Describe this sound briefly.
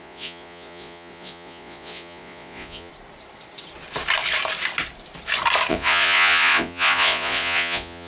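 Cut pieces of raw swimming crab being tossed by hand in a stainless steel bowl.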